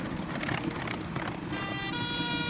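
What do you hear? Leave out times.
Miniature park train running along its track with a steady rumble.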